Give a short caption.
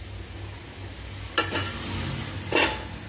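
Oil poured into an empty steel kadai.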